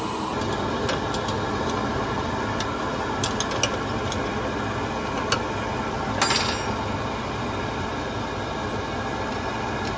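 Roberts Gordon CoRayVac tube heater running with its burner firing: a steady rushing hum. Over it come a few sharp metallic clicks and taps from a tool on the gas valve's pressure-tap fittings as a manometer hose is connected.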